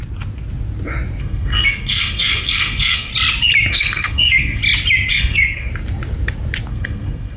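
Black francolin calling: a series of harsh repeated notes, about three a second, starting nearly two seconds in and stopping about six seconds in, over a steady low rumble.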